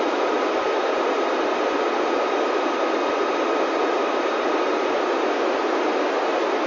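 Steady FM receiver hiss from a Kenwood dual-band handheld tuned to the ISS 145.800 MHz downlink, with no signal coming through between the astronaut's transmissions. A faint steady whistle runs under the hiss and fades out about four to five seconds in.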